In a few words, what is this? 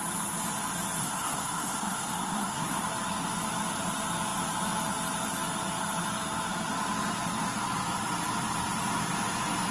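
vacuum cleaner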